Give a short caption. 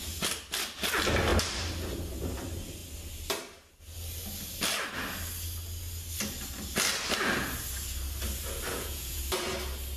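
A power ratchet spinning out the 42RLE transmission's 10 mm pan bolts one after another, in a series of short runs with brief pauses between them.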